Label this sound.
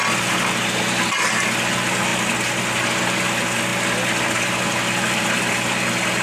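rake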